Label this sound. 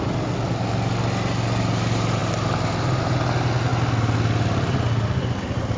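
ATV engine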